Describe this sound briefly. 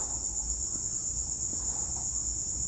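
Crickets trilling in a steady, high-pitched night chorus.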